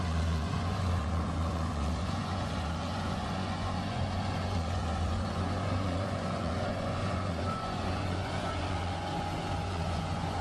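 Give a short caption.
Diesel tractor engines running under load while hauling a heavily loaded sugarcane trailer.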